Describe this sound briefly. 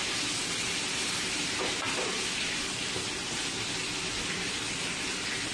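Steady hiss with four sharp clicks spread through it, as hands handle wool yarn on a newspaper-covered table.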